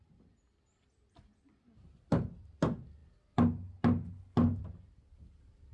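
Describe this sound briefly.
Wooden pole knocked up against the underside of a corrugated roof and its wooden rafter.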